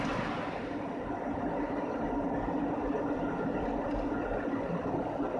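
Steady engine and tyre road noise heard from inside a car driving on wet asphalt, with a low steady hum. There is a short burst of hiss at the very start.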